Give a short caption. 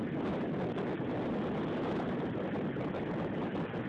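Loud, steady rush of wind over the microphone and road noise from a vehicle travelling at speed.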